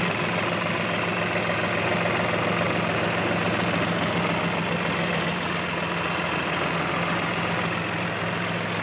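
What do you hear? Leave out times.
John Deere 1040 tractor's three-cylinder diesel engine idling steadily.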